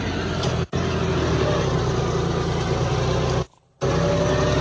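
John Deere 5050D tractor's diesel engine, its fuel injection pump modified, running steadily under load while pulling a disc harrow. The sound cuts out briefly twice.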